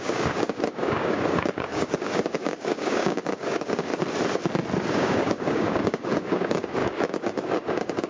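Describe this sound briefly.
Fireworks display: a dense, continuous run of aerial shell bursts and crackling.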